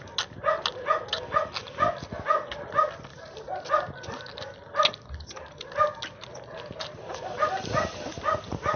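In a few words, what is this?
puppy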